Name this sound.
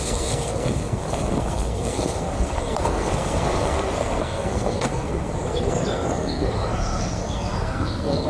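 footsteps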